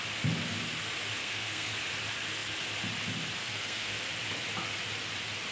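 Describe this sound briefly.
Slices of marinated meat frying in hot oil in a steel wok: a steady sizzling hiss.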